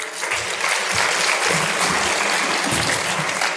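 Audience applauding: many hands clapping, building up in the first second, holding steady, then dying away near the end.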